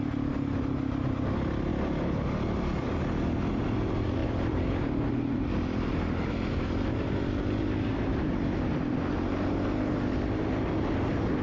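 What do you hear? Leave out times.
Honda CRF450RL dual-sport motorcycle's single-cylinder four-stroke engine running while riding, its pitch rising and falling as the throttle opens and closes.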